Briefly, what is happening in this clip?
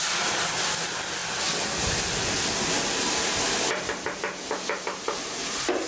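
Tomato ketchup and garlic sizzling hard in hot oil in a wok over a high gas flame.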